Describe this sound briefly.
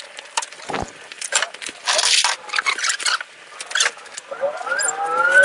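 Pressure-treated lumber being handled on a concrete floor.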